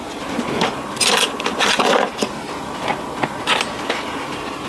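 Small tools and parts handled on a phone-repair bench: a run of sharp clicks and short scrapes, loudest between one and two seconds in, over a faint steady hum.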